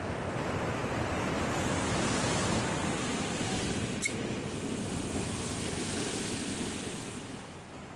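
Waves on a choppy sea breaking on the shore below, a steady wash of surf. A single sharp click about four seconds in, and the sound fades near the end.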